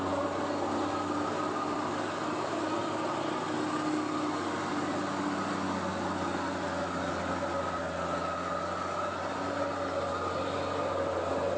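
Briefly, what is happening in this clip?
Heavy truck's diesel engine running under load on a climb, a steady drone whose pitch wavers only slightly.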